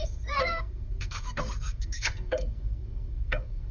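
A voice speaks briefly just under a second in, followed by several short, sharp clicks or smacks over a steady low hum.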